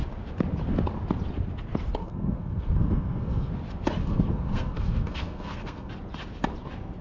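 Tennis play: sharp pops of a racket striking the ball and the ball bouncing, with a serve struck about three and a half seconds in, and footsteps on the court, over a steady low rumble.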